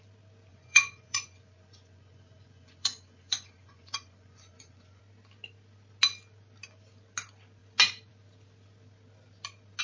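A steel spoon clinking against ceramic plates and a bowl as curry is served: about ten sharp, ringing clinks at irregular intervals, several in quick pairs, over a faint steady low hum.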